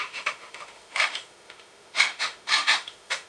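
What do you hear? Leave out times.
3D-printed plastic parts rubbing and knocking together as a foregrip is slid onto a blaster body.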